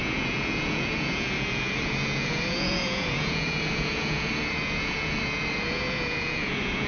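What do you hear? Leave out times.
Quadcopter drone's electric motors and propellers whining steadily, the pitch wavering a little as the throttle shifts.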